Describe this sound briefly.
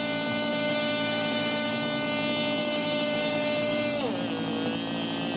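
Model airplane engine running steadily at high speed during engine tuning on the ground.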